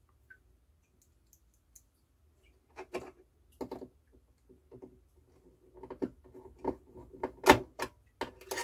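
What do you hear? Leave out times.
Small clicks, taps and rustling of hands fitting small metal and plastic parts of a turntable's tonearm lift mechanism.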